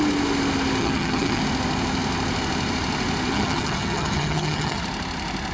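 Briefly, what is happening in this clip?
Hovercraft's engine and ducted propeller fan running steadily.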